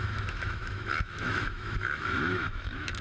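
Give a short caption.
Suzuki RM-Z450 four-stroke single-cylinder motocross engine heard onboard.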